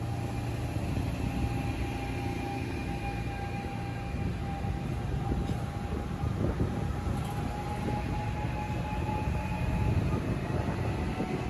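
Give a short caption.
NJ Transit Arrow III electric multiple unit rolling slowly past.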